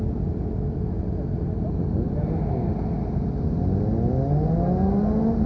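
Motorcycles running around a track, with one motorcycle's engine rising steadily in pitch and getting louder from about halfway through as it accelerates closer.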